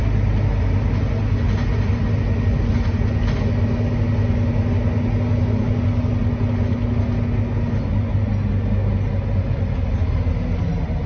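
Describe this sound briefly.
Volvo B9TL double-decker bus's Volvo D9B 9.3-litre diesel engine and ZF six-speed automatic gearbox, heard from the upper deck as a steady low drone.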